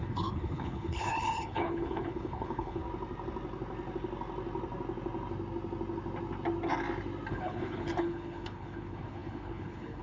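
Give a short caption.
JCB 3DX backhoe loader's diesel engine running steadily under load while the backhoe arm digs and swings soil, with scattered clanks and knocks from the bucket and boom.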